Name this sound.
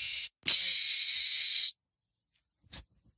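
meerkat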